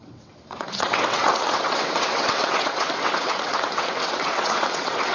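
A brief hush, then a hall audience breaks into applause just under half a second in and keeps clapping steadily.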